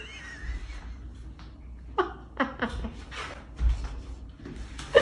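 A person eating: faint clicks and chewing noises, broken by a few short hums that fall in pitch, about two seconds in and again near the end.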